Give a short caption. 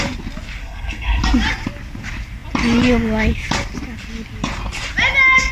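Tennis balls struck by racquets: sharp pops.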